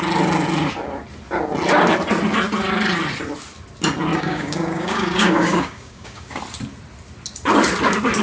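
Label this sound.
dog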